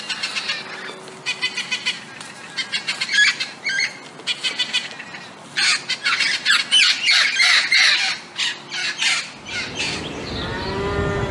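Scarlet macaws squawking in rapid runs of harsh, raspy calls, loudest about five and a half to nine and a half seconds in. Near the end the calls give way to a low rumble with a few wavering pitched tones.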